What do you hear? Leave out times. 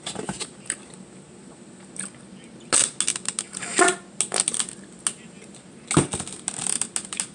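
Eating and food-handling sounds at a grill plate: scattered clicks, clatter and wet crunches, with chewing.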